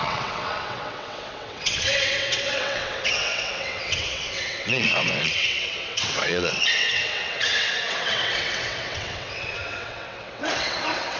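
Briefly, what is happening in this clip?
Badminton hall sound: sharp racket-on-shuttlecock hits and footfalls from several courts, with short sneaker squeaks on the court floor, all echoing in the big hall.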